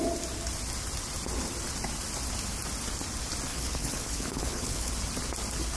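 Rain dripping steadily through the forest canopy, a constant hiss with single drops hitting leaves now and then. A howler monkey's low, pulsing howl trails off about half a second in and starts up again just before the end.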